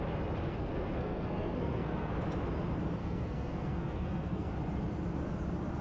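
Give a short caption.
Go-kart engines running on an indoor track: a steady drone echoing in the hall.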